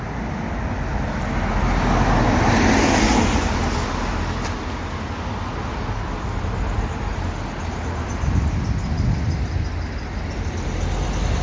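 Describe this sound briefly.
Road traffic on a village street: several cars pass one after another, their tyre and engine noise swelling and fading over a steady low rumble.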